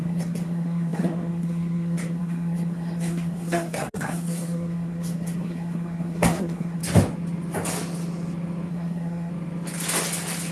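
Steady low hum with off-screen kitchen handling noises: two sharp knocks about six and a half seconds in, a smaller one earlier, and a brief rushing hiss near the end.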